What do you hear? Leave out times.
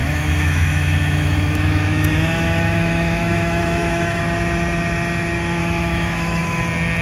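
Nitro-fuel RC speedboat engine running.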